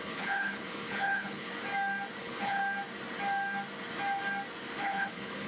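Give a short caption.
End mill on a home-built CNC milling machine cutting a pocket in steel: steady spindle and cutting noise.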